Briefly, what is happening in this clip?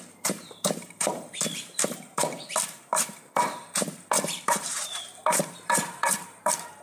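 Wooden pestle pounding fresh mint leaves in a clay mortar.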